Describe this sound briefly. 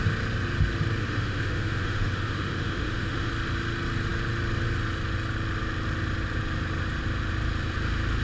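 ATV engine running steadily, heard from a camera mounted on the quad, with a steady hiss over it.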